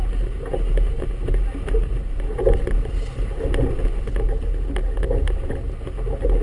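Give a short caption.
Wind buffeting a boat-mounted GoPro Hero 2 in 10–15 knot wind, a fluttering low rumble, with choppy harbour water slapping against the hull. A few sharp knocks.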